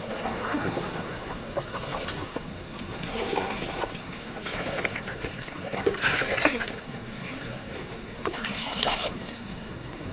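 Water sloshing and splashing in irregular bursts, several over a few seconds, as from something moving through shallow water.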